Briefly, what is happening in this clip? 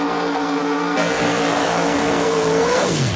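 Procharged Chevy Nova drag car's engine revving hard at the starting line, its pitch rising and dipping again and again.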